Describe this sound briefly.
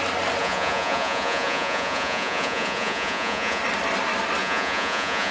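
O-gauge model steam locomotive and cars running on three-rail metal track: a steady rolling rumble of wheels on the rails with the locomotive's motor.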